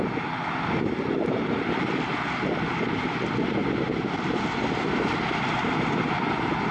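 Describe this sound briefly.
Claas Dominator 208 combine harvester working under load in sunflowers: a steady drone of diesel engine and threshing machinery that rises and falls a little.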